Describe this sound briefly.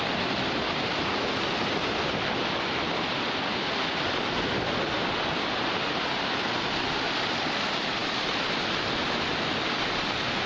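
Sea surf breaking on a sandy beach: a steady, unbroken rush of waves that starts suddenly just after the opening.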